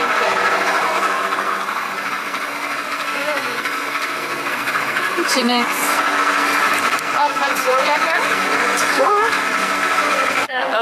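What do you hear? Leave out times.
Petrol station fuel dispenser running with a steady motor whine during refuelling, while a woman hums over it without words at intervals.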